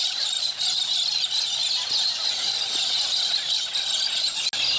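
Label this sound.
galah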